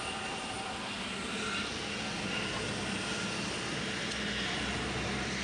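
Steady engine noise on an airport apron, with a faint high whine from airliner jet engines over the hum of the vehicle carrying the phone.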